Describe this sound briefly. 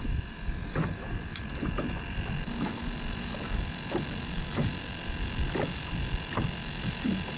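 Small waves lapping and slapping against a plastic kayak hull, with irregular light knocks and a low rumble.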